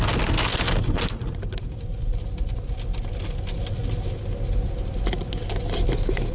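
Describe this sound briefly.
Hail and heavy rain drumming on a car's roof and windscreen, heard from inside the moving car over its low road rumble.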